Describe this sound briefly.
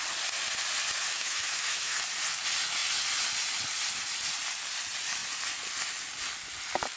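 Tire şiş köfte and chopped tomatoes sizzling loudly in a steel pan over a wood fire.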